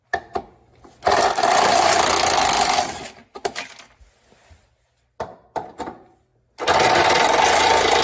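Cordless 1/4-inch impact driver hammering out two bolts from a plastic underbody cover: one burst of about two seconds, then a second after a pause, with a few small clicks between.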